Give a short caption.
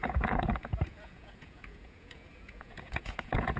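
Two bursts of rumbling buffeting and knocks on the camera's microphone.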